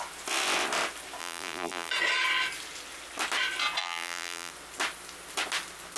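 Metal tongs clinking and scraping against a cast iron skillet as cooked bacon is lifted out, with bacon sizzling in the pan. The clinks come irregularly, about eight sharp ones, and one rings briefly about two seconds in.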